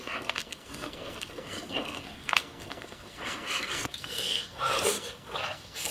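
Close-up eating sounds: a man chewing and slurping mouthfuls of rice and stewed beef tendon, with heavy breaths and a few light clicks of chopsticks against the bowl.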